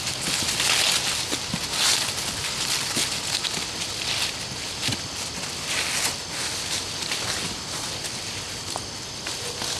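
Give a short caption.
Footsteps through dry fallen leaves, an irregular run of rustling steps that grows fainter as the walker moves away.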